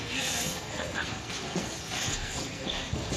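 A hand grooming brush stroking a Friesian horse's coat: a run of short, soft rasping strokes, with a few brief squeaky sounds about half a second in.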